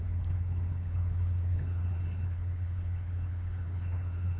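Steady low drone of a cargo ship's engine-room machinery, with a faint high whine that comes and goes.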